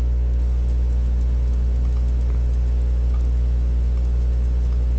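Steady electrical mains hum in the recording, with a few faint clicks about midway.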